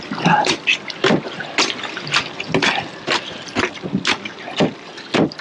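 A metal bait masher pounding chopped fish ground bait mixed with oil in a tray: sharp knocks about two a second with wet squishing between, smashing the fish up to release the guts for rubby dubby.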